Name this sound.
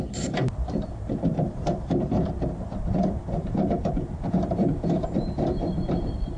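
ratchet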